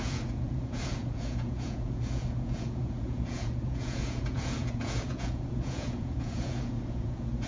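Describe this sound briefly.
Paintbrush strokes on canvas: short, irregular scratchy swishes of the bristles dragging paint across the canvas. A steady low hum runs underneath.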